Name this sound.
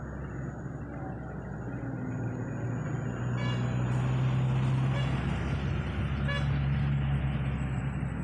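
engine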